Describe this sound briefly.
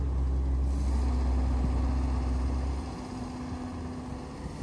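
Heavy diesel engines of a loaded mining dump truck pulling away and driving past, with a Komatsu PC450LC excavator's engine running nearby.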